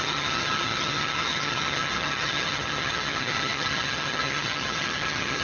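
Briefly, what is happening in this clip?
A steady mechanical hum with hiss and several high whining tones that slowly shift in pitch, unchanging in level throughout.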